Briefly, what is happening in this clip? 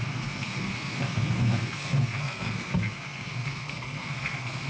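Water rushing and splashing along the hull of a J/24 keelboat sailing downwind at about 7 knots: a steady wash with irregular louder splashes.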